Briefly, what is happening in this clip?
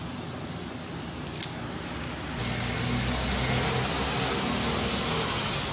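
Steady background hiss with a couple of light clicks.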